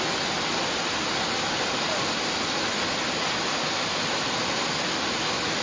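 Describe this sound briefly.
Small waterfall pouring down a rock face into a pool: a steady, unbroken rush of falling water.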